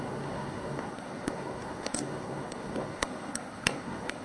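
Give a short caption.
Small metal parts of a Daiwa Steez SV TW 2024 baitcasting reel clicking as the reel is taken apart by hand: about a dozen sharp, irregularly spaced clicks and taps.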